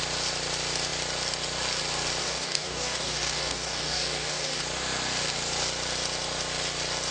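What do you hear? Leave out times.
Stick (arc) welding with a Hobart Stickmate AC/DC welder: the arc gives a steady, loud crackle with a constant low hum underneath.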